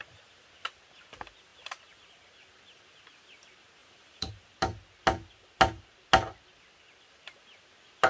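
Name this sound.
chopping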